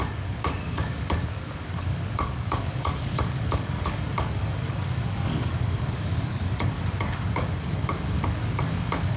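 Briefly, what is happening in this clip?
Cleaver chopping crisp-skinned roast pork on a thick round wooden chopping block.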